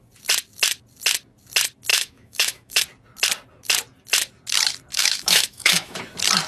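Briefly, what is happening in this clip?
Joints being cracked.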